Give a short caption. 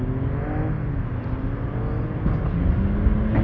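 A 4x4 SUV's engine revving up and down as it drives through snow.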